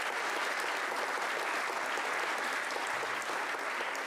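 Audience applauding steadily, slowly fading near the end.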